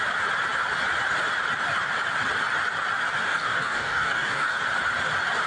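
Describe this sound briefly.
Heavy rain pouring onto a flooded road, a loud steady hiss, with vehicles driving through the standing floodwater.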